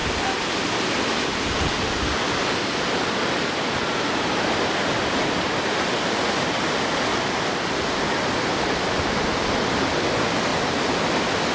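Waterfall pouring over and onto rock, a steady rush of falling water.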